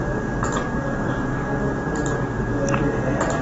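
Computer mouse clicking about half a dozen times, short and sharp, spaced irregularly over low steady background hiss.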